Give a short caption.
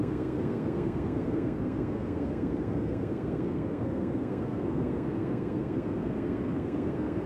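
Steady, unbroken roar of ocean surf, low in pitch and even in loudness.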